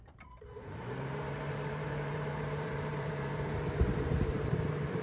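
Honda K20 four-cylinder engine of an 8th-gen Civic Si starting up about half a second in and then idling steadily. This is the first start after a new aftermarket fuel rail is fitted.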